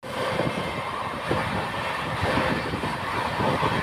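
Express passenger train running at speed, heard from the open door or window of a moving coach: a loud, steady rumble of wheels on track with gusty wind on the microphone.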